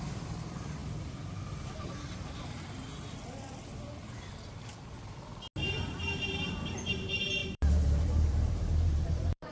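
Street traffic of motorbikes and cars: a steady low rumble, then a stretch of horn honking, then a louder low engine rumble near the end. Each part breaks off abruptly where the clips are cut.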